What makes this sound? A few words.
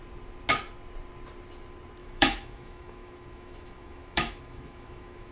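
Go stones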